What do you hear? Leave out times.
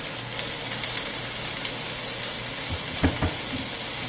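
Chicken strips sizzling steadily in oil in a frying pan.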